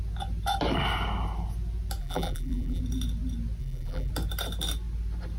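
Small knife blade scraping and clicking against the rim of a broken, glued-together mug as dried excess adhesive is shaved off: faint, scattered scrapes and ticks, with one longer scrape about a second in.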